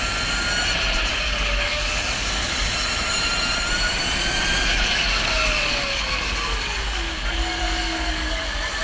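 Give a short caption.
Electric go-kart motor whining, its several-toned pitch rising and falling with the kart's speed through straights and corners, over a steady low rumble of tyres and wind.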